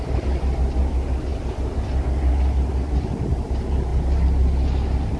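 Steady low rumble of a cargo ship under way, heard from its open side deck, with wind buffeting the microphone.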